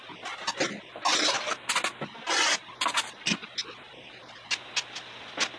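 Trowel scraping wet plaster in a plastic bucket: a few short irregular scrapes, one sharp knock against the bucket just before three and a half seconds in, then a few light clicks.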